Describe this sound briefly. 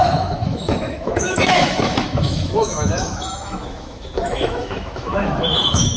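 A futsal ball being kicked and bouncing on an indoor court in a large gym hall, giving repeated sharp thuds, with players' indistinct shouts over the play.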